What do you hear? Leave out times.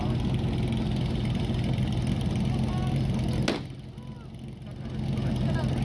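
An engine running steadily at constant speed, with faint voices underneath.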